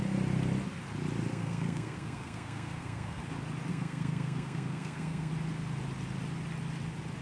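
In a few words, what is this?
wind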